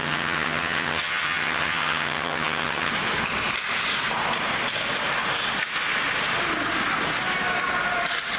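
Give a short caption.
Ice hockey play.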